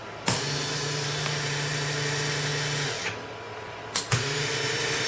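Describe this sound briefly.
Linear actuator's electric motor and gear drive whining steadily as it runs, in three stretches.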